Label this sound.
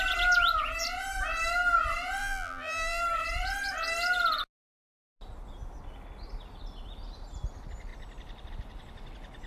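peacock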